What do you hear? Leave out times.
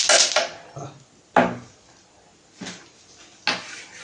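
Carrom striker being flicked across a wooden carrom board, clacking into the wooden coins: a run of sharp wooden clacks with short rattles after them.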